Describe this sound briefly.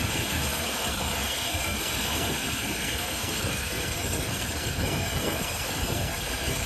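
Zip-line trolley running fast along a steel cable.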